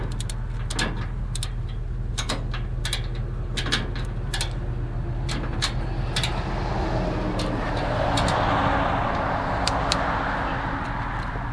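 Irregular metallic clicks and rattles of a ratchet strap and its hook being worked to tie a car down on a steel trailer, over the steady low hum of an idling vehicle engine. A rushing hiss swells up past the middle and fades near the end.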